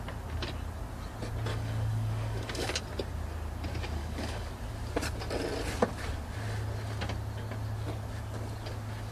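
Coax antenna cable being pulled through the truck's rear cab vent opening, sliding and knocking against the plastic vent and sheet-metal wall in scattered clicks and scrapes, over a steady low hum.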